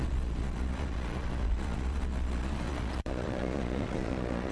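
Loud, steady city traffic rumble at a street-side metro station entrance. It breaks off abruptly about three seconds in and gives way to the noise of the station interior at the top of an escalator, with a steady low hum.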